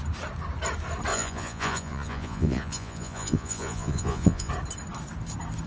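A dog making a few short vocal sounds during play, the loudest about four and a half seconds in, among scuffling and clicks.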